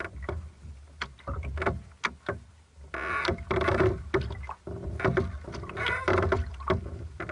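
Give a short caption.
Lake water lapping and slapping against the hull of a small sailing dinghy moving slowly, in uneven splashes and knocks heard close up.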